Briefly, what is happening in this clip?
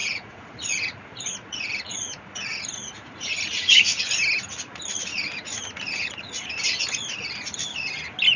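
Budgerigar chicks giving their begging calls.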